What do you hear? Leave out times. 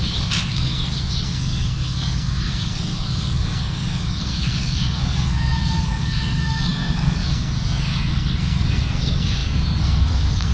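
Assorted birds chirping and calling over a steady low rumble.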